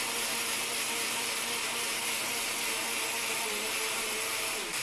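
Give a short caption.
Handheld mixer grinder's motor running steadily at high speed with a load in its small stainless steel jar.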